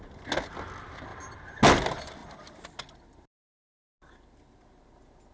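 A car's front corner crashing into the back of a box truck: a sharp knock about half a second in, then a loud crunching impact with rattling debris after it. The audio cuts out for under a second, then quieter road noise returns.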